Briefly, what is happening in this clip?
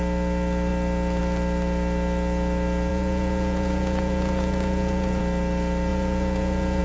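Steady electrical mains hum: a low buzz with a stack of higher overtones and a light static hiss, carried on the recording's audio track.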